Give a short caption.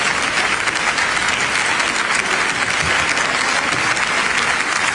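A large audience applauding steadily.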